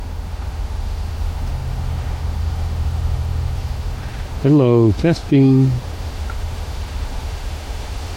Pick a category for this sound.
Soundscapes > Nature